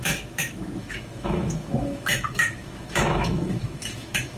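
Fork beating raw eggs in a dish, its tines clicking irregularly against the dish about two or three times a second, with a brief scrape a little past the middle.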